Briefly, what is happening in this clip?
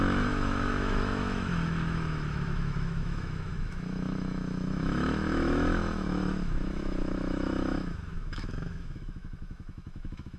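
Supermoto motorcycle engine running under way on a dirt trail, the revs rising and falling with the throttle.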